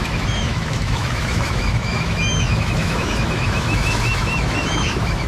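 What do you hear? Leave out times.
Steady low rumble of wind and sea surge against jetty rocks.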